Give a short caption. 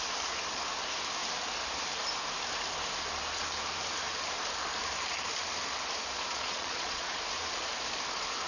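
Heavy rain falling steadily on leaves and the ground: a constant, even hiss and patter.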